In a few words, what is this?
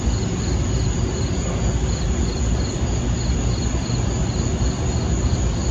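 cricket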